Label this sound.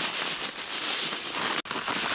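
breaking glass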